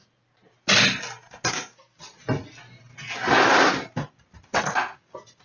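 Cardboard hockey card boxes being handled on a glass tabletop: a few sharp knocks as boxes are set down and shifted, the loudest about half a second in, and a brief rustling scrape about three and a half seconds in as the box is slid and handled.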